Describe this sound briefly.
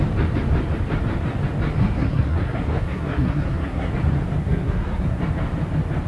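Steam locomotive under way: a fast, even beat of exhaust chuffs over a low rumble.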